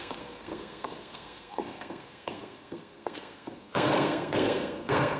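Light steady footsteps, then about three and a half seconds in, three loud knocks on a wooden door about half a second apart.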